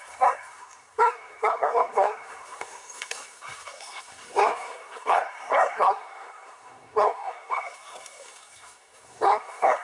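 Hunting dog barking repeatedly, in quick bunches of two to four barks with short pauses between them.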